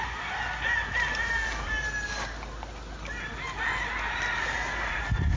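Gamefowl roosters crowing: two long crows, one after the other. Near the end a much louder burst of rapid low thumping comes in.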